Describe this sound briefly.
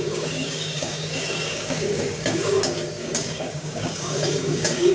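A spatula stirring and scraping fried potatoes, tomatoes and green chillies around a metal karai over a steady sizzle of oil, with a sharp knock of the spatula on the pan now and then. The spices are being sautéed (kosha) in the frying oil.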